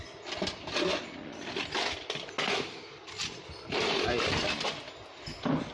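Plastic boxes and household items being handled and shifted, giving a series of irregular clattering and rattling knocks with short pauses between them.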